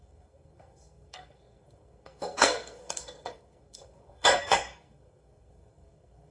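Kitchen utensils and cookware clattering: a metal ladle being put down and a glass baking dish handled on the counter. There are a couple of light knocks, then two short bursts of clatter about two and a half and four and a half seconds in.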